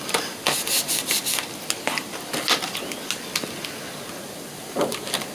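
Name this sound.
blending brush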